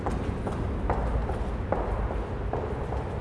Kilinskiego Lodz, autor: Aleksandra Chciuk